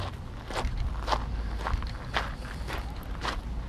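Footsteps crunching on a gravel and pebble riverbank, about two steps a second, over a steady low rumble.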